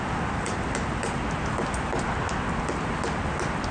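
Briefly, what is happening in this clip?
Pileated woodpecker chiselling into a tree trunk while excavating for insects.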